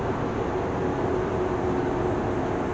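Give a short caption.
Nagoya Municipal Subway 3000 series chopper-controlled electric train running, heard from inside the car: steady wheel-and-rail running noise with a motor hum that slowly rises in pitch, the whole growing gradually louder.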